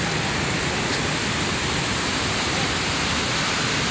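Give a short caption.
Steady, loud rush of wind buffeting the microphone.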